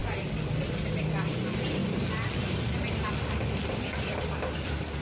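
Busy street-stall ambience: a steady low rumble of traffic with background chatter, and scattered short clicks and knocks of handling at the counter.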